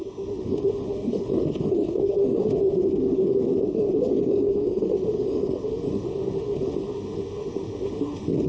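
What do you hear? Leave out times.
Underwater noise picked up by a scuba diver's camera in its housing.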